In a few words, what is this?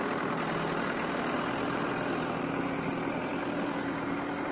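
tractor engine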